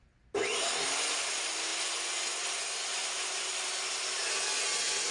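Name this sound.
chop saw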